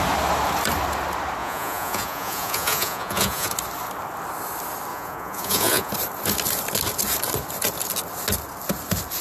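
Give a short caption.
Plastic clicks and knocks as a Golf Mk5's side mirror glass is handled and pressed by hand onto its snap-on mount in the mirror housing.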